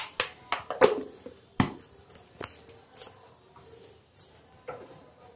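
Kitchen handling sounds: about a dozen light, irregular clicks and taps of utensils and containers as the next ingredient is fetched and spooned out.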